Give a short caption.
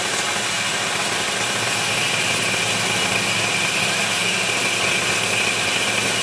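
Homemade metal lathe running as a milling machine, a cutter turning in the chuck and cutting a steel block.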